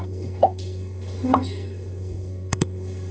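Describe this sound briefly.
Silicone spatula working thick cake batter in a saucepan.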